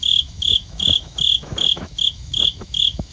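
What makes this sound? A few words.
cricket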